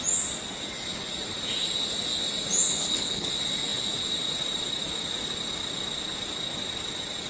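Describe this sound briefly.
Tropical rainforest insect chorus.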